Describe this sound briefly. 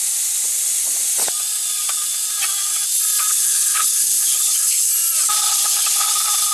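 Electric drill running with a wire brush attachment, scouring rust off the steel parts of an old bench vice down to bare metal: a steady hiss of wire on metal over the drill motor's whine, which wavers a little in pitch.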